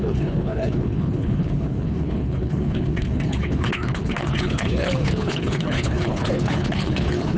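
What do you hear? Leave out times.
Airbus A310-300 cabin noise heard from a window seat as the airliner rolls on the runway after landing: a steady low rumble of engines and rolling wheels.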